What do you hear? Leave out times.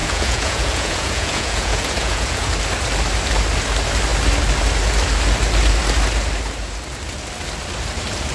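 Steady rain falling on palm fronds and garden foliage: an even hiss with a low rumble underneath.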